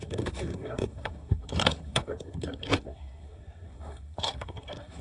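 A steel wire cable being worked through a car's rear-window rubber gasket with a screwdriver: scraping and rubbing with a scatter of sharp metallic clicks and knocks, the loudest about one and a half to two and a half seconds in.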